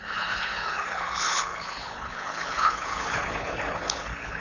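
Small motorcycle running on the move, a steady engine and road noise with wind across the microphone; a short sharp tick about four seconds in.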